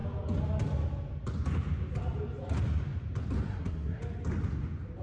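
Basketballs bouncing on a hardwood gym floor, dribbled in irregular thuds about twice a second, ringing in the large hall.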